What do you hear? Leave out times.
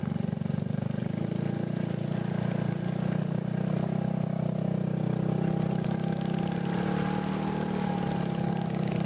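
Off-road buggy engine running steadily, a low drone that barely changes pitch.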